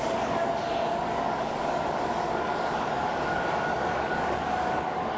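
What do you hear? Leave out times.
Inside an SMRT C151 metro car under way in a tunnel: a steady rumble of wheels on rail, with a faint motor whine that drifts slowly up in pitch.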